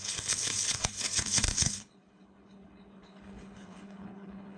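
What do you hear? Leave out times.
Wire-feed MIG welder arc crackling while welding steel, in two welds.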